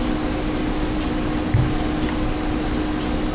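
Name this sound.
computer fan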